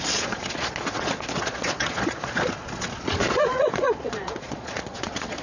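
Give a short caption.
Welsh ponies' hoofbeats, a steady patter of many hoof strikes as they move about.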